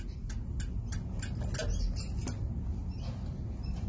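Turn-signal flasher of a 1979 Toyota FJ40 Land Cruiser clicking evenly at about three clicks a second, growing fainter in the second half, over a low steady rumble.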